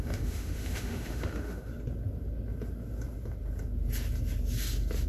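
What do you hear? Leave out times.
Low steady rumble of a car heard from inside its cabin, with a few faint clicks.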